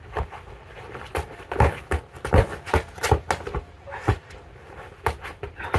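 A ball being juggled with the feet: an irregular string of dull thuds, roughly two a second, as it strikes trainers and legs, mixed with shoe scuffs and steps on paving slabs; the hardest touches come about two and two and a half seconds in.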